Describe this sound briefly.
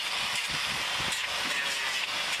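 Hand-held grinder with a trimming disc grinding down a cow's hoof horn during hoof trimming: a steady, rasping grinding noise that shifts in tone a little as the disc is worked over the hoof.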